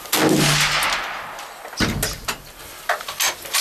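A single hunting-rifle shot about a third of a second in, its echo rolling away over about a second. A dull thump follows about two seconds in, then several sharp clicks and knocks near the end.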